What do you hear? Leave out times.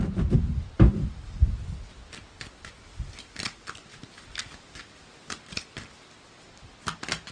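Tarot cards being handled.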